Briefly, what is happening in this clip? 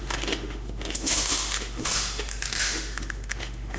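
Close-miked eating of crisp fried Indian street snacks: irregular crunches and crackles as pieces are bitten and chewed.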